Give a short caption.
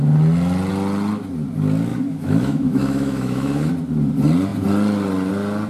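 Off-road 4x4's engine revving hard, its pitch climbing and falling back several times in quick succession.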